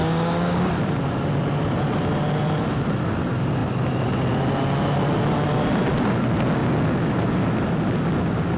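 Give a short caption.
Motor vehicle engine running steadily at low revs.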